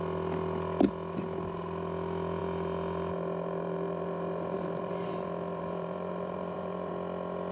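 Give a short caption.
ASUS X543UA laptop's cooling fan running steadily and loud, with a constant whine of several tones over a rushing noise; the owner likens it to a jet engine on the broken-down laptop.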